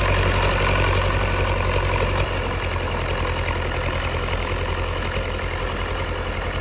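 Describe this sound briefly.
Diesel engines of a T-40 and a Belarus MTZ-82 tractor running steadily under load as the tractors push through deep snow.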